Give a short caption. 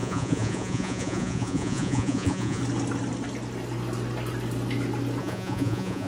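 Water running steadily from the faucet into a bathtub as it fills, with a steady low hum under the splashing.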